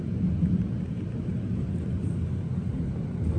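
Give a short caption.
Steady low rumble of a suburban electric train running along the track, heard from inside the passenger carriage.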